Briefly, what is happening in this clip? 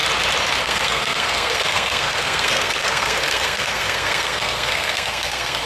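Model Union Pacific E6 passenger train running along the track: a steady whirring hiss of motor and wheels on rail that fades slowly as the train disappears into a tunnel.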